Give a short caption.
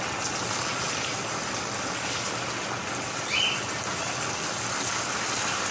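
Boiled cassava frying in hot oil in a pan.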